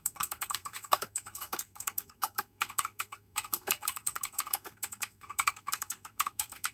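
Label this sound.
mechanical keyboard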